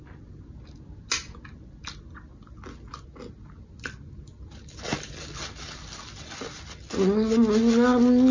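Close-mic mouth sounds of a person eating a crisp chicken tlayuda: quiet chewing and crunching with small wet clicks, and one sharp click about a second in. Near the end comes a drawn-out hummed "mmm" lasting about two seconds.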